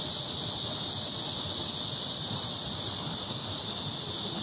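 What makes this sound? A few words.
cicada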